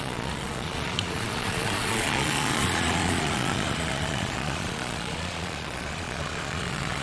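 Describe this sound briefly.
Jet engines of a twin-engine Airbus A320-family airliner rolling out on the runway after landing.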